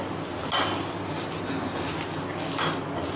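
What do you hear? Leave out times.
Hands kneading semolina dough in a glass bowl, with about five short, sharp clinks against the glass that ring briefly, spaced irregularly.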